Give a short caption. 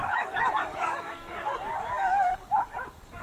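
Coursing dogs yelping and whining in quick, overlapping high-pitched cries.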